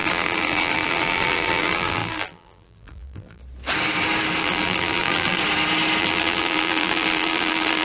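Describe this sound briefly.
Cordless drill running in three long runs as it bores into a rotted wooden rafter, with short pauses between the runs.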